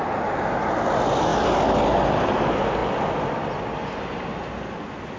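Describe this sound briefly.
A vehicle driving past on the road.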